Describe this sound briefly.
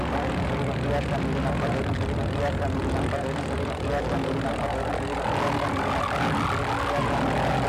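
Dense layered sound collage: a steady low drone like a propeller aircraft, with garbled voices and wavering tones over it, switching abruptly several times.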